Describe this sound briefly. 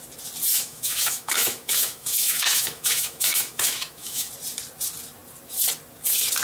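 A deck of tarot cards being shuffled by hand.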